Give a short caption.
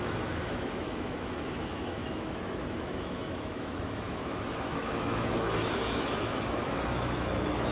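Steady street traffic noise.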